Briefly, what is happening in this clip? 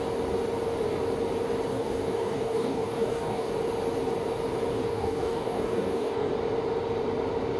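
Small electric motor running steadily: a constant hum over a noisy hiss, unchanged throughout.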